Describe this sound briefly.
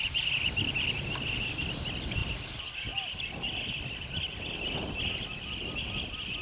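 Evening outdoor ambience: a steady high-pitched chirring of wildlife over a low rumble.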